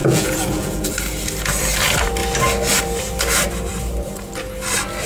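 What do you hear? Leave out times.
Fabric scissors cutting through stiff oilcloth, with irregular snips and the crinkling of the coated sheet as it is smoothed and moved.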